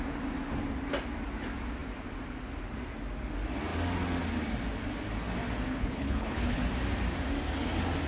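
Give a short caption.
Cologne Stadtbahn light-rail car heard from inside, running on street track.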